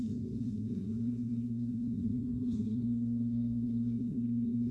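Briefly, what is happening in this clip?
A 1-metre Om gong ringing on with a steady, sustained deep hum, with no new strike.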